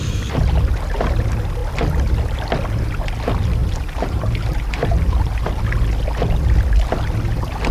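Kayak under way on open water: a steady low rumble of wind on the microphone, with frequent light ticks and knocks.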